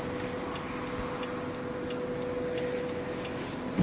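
A car's flasher relay ticking lightly and evenly, about three times a second, over a steady hum and rushing noise inside the car; a low thump about four seconds in.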